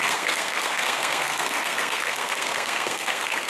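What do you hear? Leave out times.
Audience applauding.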